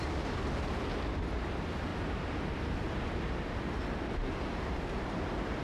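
Strong wind, a steady rushing noise with a low rumble.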